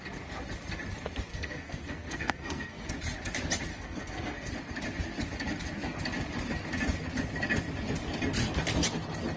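300-horsepower Corliss stationary steam engine running steadily: a continuous mechanical clatter with occasional sharp clicks and knocks from the moving gear.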